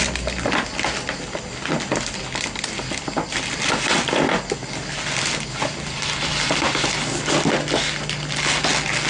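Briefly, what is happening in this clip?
Thin plastic carrier bag crinkling and rustling as it is pulled and worked open by hand, with sharp crackles scattered throughout.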